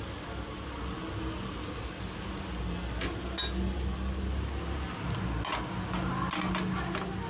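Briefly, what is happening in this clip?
A slice of bread frying in a little oil in a pan, with a faint steady sizzle.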